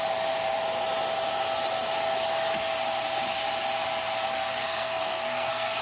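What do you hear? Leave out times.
Hart upright vacuum cleaner running on its hose wand: a steady high whine over rushing air, with scattered ticks as small debris is sucked up the hose.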